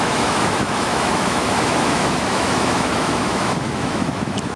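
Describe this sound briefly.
Steady outdoor noise wash of harbour water and road traffic, with no bird calls.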